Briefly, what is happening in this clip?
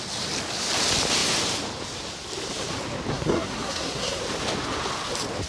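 Ocean waves breaking and whitewater rushing in repeated surges, with wind buffeting the microphone.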